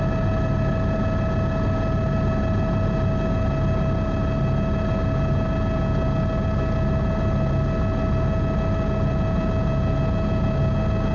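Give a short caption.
Helicopter heard from on board in flight: a steady engine whine over the fast low beat of the rotor, running evenly.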